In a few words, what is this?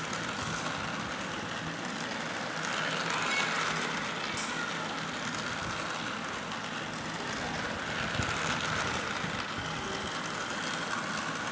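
toy train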